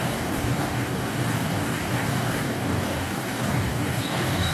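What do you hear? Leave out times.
Tissue paper production line machinery running: a steady, dense mechanical clatter and hum of the folding, conveying and packing machines.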